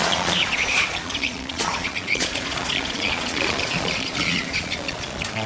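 Crocodiles shifting in a shallow farm pool, water splashing and dripping in short bursts, with repeated short high chirping calls throughout.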